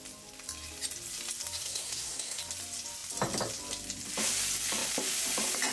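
Garlic, coriander root and pepper paste sizzling in hot oil in a metal wok, with a steel spatula scraping and tapping against the pan as it is stirred. The sizzle grows louder about four seconds in.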